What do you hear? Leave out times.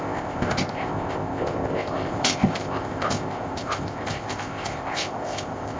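A Bouvier des Flandres and a golden retriever play-fighting on paving stones: scuffling, with many short sharp clicks throughout.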